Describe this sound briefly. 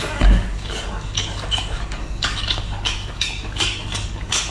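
Close-up eating sounds of a person biting into and chewing a whole roast chicken.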